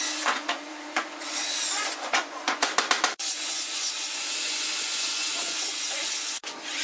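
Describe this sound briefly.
Pencil scratching on a wooden block as lines are drawn along an acrylic angle square and steel ruler, with the square sliding and clicking against the wood, over a faint steady hum.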